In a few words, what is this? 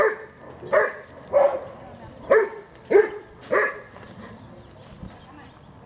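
dog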